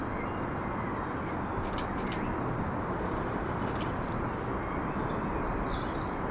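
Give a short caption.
Boeing 767 jet engines at takeoff thrust.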